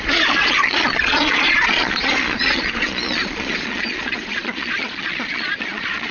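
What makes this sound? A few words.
penguin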